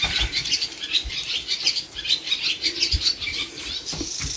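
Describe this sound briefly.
Small birds chirping in quick, scattered high calls, with a few soft low thumps mixed in.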